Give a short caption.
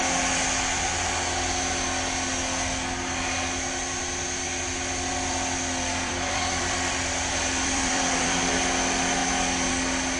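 Align T-Rex 450 V2 electric radio-controlled helicopter in flight.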